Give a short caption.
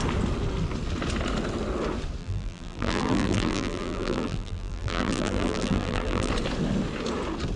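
Mountain bike riding fast down a dirt and rock trail: a steady rush of wind buffeting the camera microphone over the noise of knobby tyres on dirt and rock, with brief lulls a few times.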